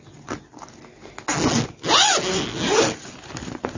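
Zipper on a fabric travel bag pulled open: after a quiet first second or so, one long zipping run in the middle, then a few smaller rustles as the flap is opened.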